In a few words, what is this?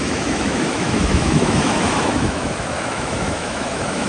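sea waves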